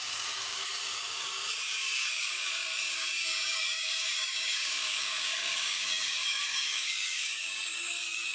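Handheld angle grinder with a thin cutting disc running and cutting into the sheet-steel housing of a Royal Enfield Meteor 350's catalytic converter section: a steady, high-pitched grinding hiss over the motor's whine, which grows louder about one and a half seconds in as the cut bites.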